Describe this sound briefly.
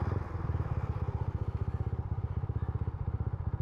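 Yamaha Y15ZR's freshly rebuilt 150 cc single-cylinder four-stroke engine running steadily under way, a low pulsing exhaust note heard from the rider's seat.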